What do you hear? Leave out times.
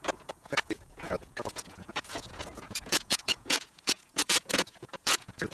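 Irregular clicks, taps and light knocks of hands and a screwdriver working on the sheet-steel housing of a sand muller, fitting a switch panel and connecting the motor wiring.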